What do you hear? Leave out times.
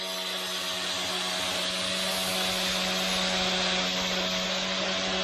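Angle grinder with a blue disc running steadily while it works the edge of a stainless-steel spoon-lure blank held in a vise.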